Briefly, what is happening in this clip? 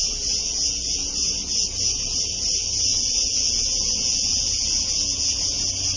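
Cicadas singing in chorus.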